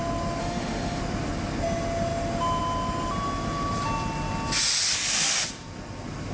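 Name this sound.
train horn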